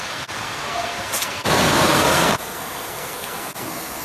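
Steady rushing of a shallow creek running over rocks. A louder stretch of about a second comes in and cuts off suddenly in the middle.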